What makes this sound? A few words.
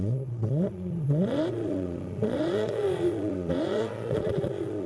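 car exhaust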